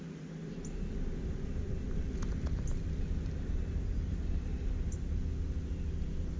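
Low, steady hum of a boat motor, getting louder about half a second in, with a few faint clicks over it.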